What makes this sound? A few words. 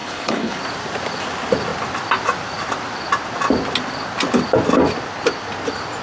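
bolt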